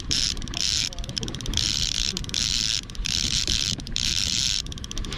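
Level-wind trolling reel clicking in quick ratcheting runs, each about half a second to a second long with brief breaks between them, as its handle is cranked to reel in a hooked king salmon. Wind rumble on the microphone underneath.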